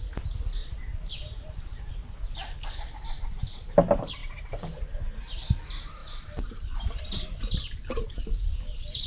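Small birds chirping, with short high chirps repeating in quick clusters throughout, over a faint low rumble.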